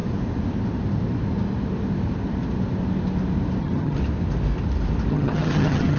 Sound effects > Vehicles
Commercial Jet Landing - Interior
Interior sound of a Southwest Airlines Boeing 737 commercial jet landing in Tulsa, OK.